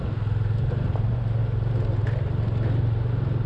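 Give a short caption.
A motorcycle engine running steadily under way, a constant low drone that does not change in pitch.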